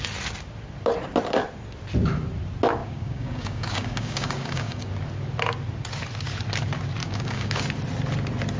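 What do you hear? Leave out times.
Small metal parts being handled and set down on a bench, with scattered clicks, clinks and scrapes of wire hose clamps, rubber washers and a metal bracket.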